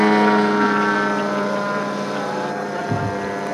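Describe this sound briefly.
Engine and propeller of a large-scale radio-controlled aerobatic plane running, a steady buzzing note that sinks slightly in pitch and fades as the plane climbs away.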